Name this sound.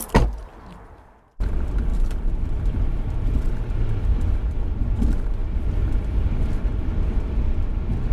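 car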